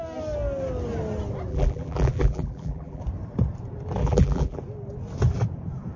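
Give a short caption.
Elephants stomping on and breaking open giant pumpkins.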